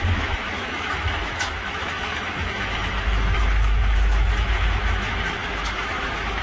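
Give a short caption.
Model railway train running on the layout track: a steady rolling hiss of small wheels on the rails, with a few sharp clicks at rail joints.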